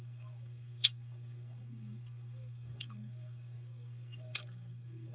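Someone eating fish with her fingers: quiet chewing and mouth noises, with two sharp clicks, one just after a second in and a louder one past four seconds, over a steady low hum.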